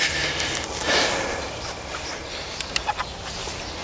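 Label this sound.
breathing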